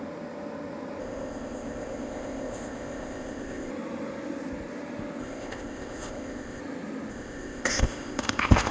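A steady background hum, then near the end a short, loud, choppy burst of welding crackle as the sheet metal is tack-welded, with metal coat-hanger wire used as the filler.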